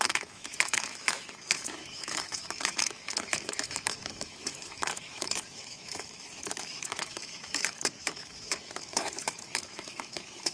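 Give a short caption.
Motorised rolling ball toys with plush weasels attached, running inside a plastic laundry basket: a steady rattling whir from the balls, with frequent irregular clacks and knocks as they bump into the basket walls and each other.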